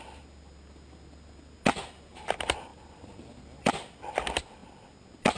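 Paintball marker firing three single shots, roughly two seconds apart, each a sharp pop, with fainter pops in between.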